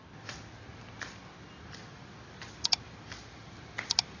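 Footsteps on a tiled floor at an even walking pace, with two sharp double clicks about three and four seconds in, over a steady low hum.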